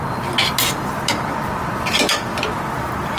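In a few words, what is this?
hand tool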